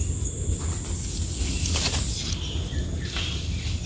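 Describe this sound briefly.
Swamp rainforest ambience: a steady high insect drone with scattered bird chirps over a low rumble.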